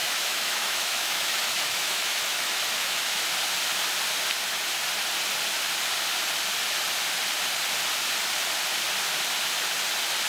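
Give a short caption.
Waterfall pouring steadily over a rock ledge into a plunge pool, an even rushing hiss of falling water.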